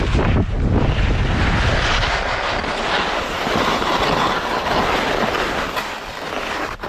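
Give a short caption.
Wind buffeting the camera microphone of a skier descending a steep snow chute, mixed with the hiss and scrape of skis sliding over packed snow.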